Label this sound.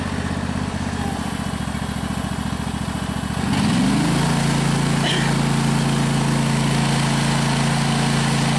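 engine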